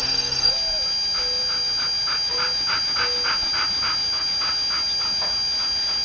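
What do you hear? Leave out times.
A loud, steady high-pitched squeal, one unbroken tone with fainter steady tones above and below it, over a faint crackle. It is a stray tone in the trail-camera recording whose origin the owner does not know.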